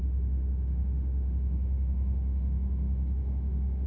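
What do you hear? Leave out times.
British Rail Class 170 Turbostar diesel multiple unit under way, heard from inside the carriage: a steady low drone from its underfloor diesel engine together with running noise.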